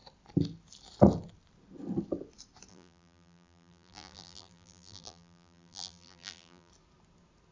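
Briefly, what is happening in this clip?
Gloved hands setting and pressing thin brass plates onto the glued end of a wooden handle.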